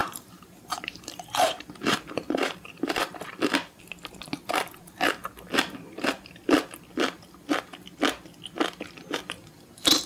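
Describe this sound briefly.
Close-miked eating sounds: many irregular wet crunches and clicks of chewing raw seafood and pickled ginger.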